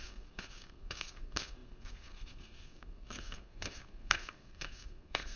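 A deck of oracle cards shuffled by hand in an overhand shuffle: a steady run of short papery card strokes, about two a second.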